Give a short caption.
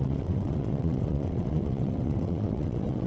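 Steady road and engine noise of a car driving, heard from inside the cabin.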